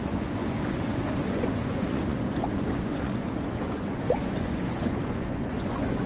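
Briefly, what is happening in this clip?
Steady rushing of strong wind on the microphone, with a few light clicks.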